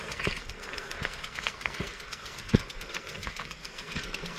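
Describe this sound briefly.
E-mountain bike rattling over a rough trail: irregular clicks and knocks over a light hiss.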